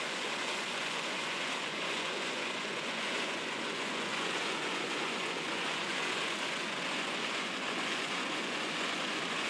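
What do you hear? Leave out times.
GE J79 turbojet engine running steadily at about idle, heard from far off: an even, continuous rushing jet noise that neither rises nor falls.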